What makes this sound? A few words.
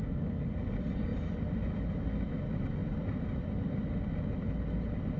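jet engine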